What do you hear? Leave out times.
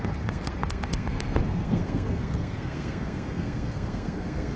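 Wind buffeting the phone microphone over the steady rush of breaking surf on a river bar.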